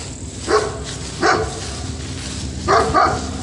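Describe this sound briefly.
A dog barking: about seven short barks at irregular intervals, some coming in quick pairs.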